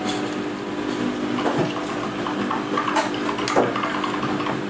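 Steady hum of a machine running in the room, under light clicks of plastic and metal as the servo case and needle-nose pliers are handled; the sharpest click comes just before the end.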